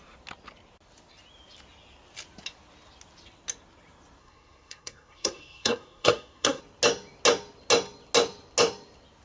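A hammer taps a balance weight onto the rim of a semi truck's front wheel to offset a heavy side on the out-of-balance tire. A few light clicks come first. From about halfway through there is a run of about nine even metallic strikes, roughly three a second, each with a short ring.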